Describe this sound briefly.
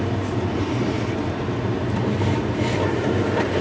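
Steady low hum of background machinery with a few faint light clicks.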